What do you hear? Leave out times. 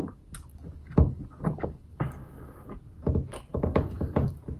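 Eating ice cream from a paper McFlurry cup: the spoon knocks and scrapes in the cup, with chewing and mouth sounds between. Irregular sharp clicks and a few louder thunks.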